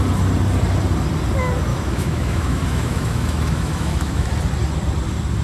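A steady low rumble, with one short squeaky animal call about one and a half seconds in.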